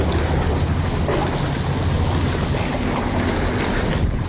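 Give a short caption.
Wind rumbling on the microphone, with the sea washing against breakwater rocks and a few light clicks.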